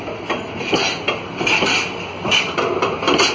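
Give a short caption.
Empty bitumen tank wagons rolling past, their wheels knocking and clanking irregularly over the track.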